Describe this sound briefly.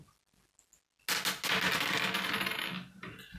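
Hard plastic K'nex pieces clicking and rattling as rods, connectors and a wheel are pulled apart and handled on a wooden table, in three stretches.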